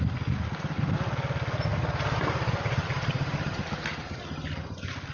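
Stihl 070 chainsaw's two-stroke engine running steadily, an even rapid pulsing low in pitch.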